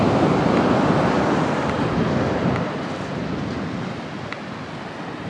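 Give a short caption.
Sea surf washing onto a beach, swelling and fading several times as the waves break.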